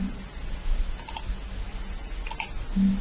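Two faint computer mouse clicks, about a second in and again about two and a half seconds in, over near silence.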